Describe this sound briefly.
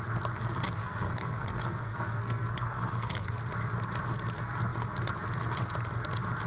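Dishwasher running mid-wash, heard from inside the tub: the wash pump hums steadily while water sprays and splashes over the dishes, with scattered sharp ticks of droplets striking.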